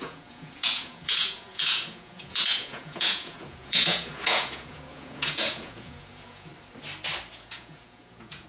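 Hard plastic and metal clicks and snaps as a paramotor's hoop and spar sections are fitted and locked together by hand: about ten sharp clicks in quick, irregular succession over five seconds, then a few fainter ones.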